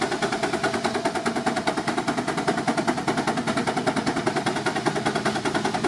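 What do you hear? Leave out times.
Advance steam traction engine working under load on a belt-driven dynamometer, its exhaust beating in a rapid, steady rhythm.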